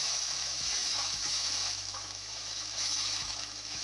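Sliced onions sizzling hard in hot oil in a steel kadhai with a little water added, a slotted spatula stirring and scraping the pan bottom to loosen stuck potato starch. A steady hiss with light scraping ticks.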